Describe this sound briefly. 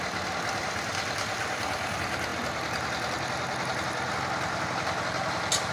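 Engine-driven drum concrete mixer running steadily, with a few sharp knocks.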